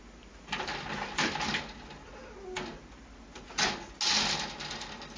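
Two cats in a poke fight through a wire pet gate: a few short hisses and knocks against the gate, the loudest starting sharply about three and a half seconds in.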